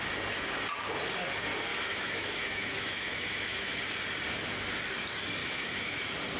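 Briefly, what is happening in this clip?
Milking-shed machinery running: a steady hiss and drone from the milking plant.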